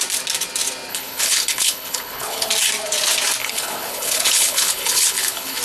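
Trading cards being handled and flipped through one by one: a run of short rustles and snaps of card stock, loudest at about one and a half and two and a half seconds in.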